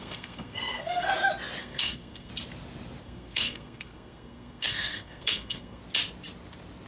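A handgun dry-firing: about eight sharp, dry clicks at irregular spacing as the hammer falls on empty chambers.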